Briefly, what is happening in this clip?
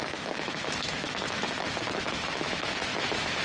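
Hard, steady rain falling on a fabric canopy tent overhead, with many separate drops hitting close by.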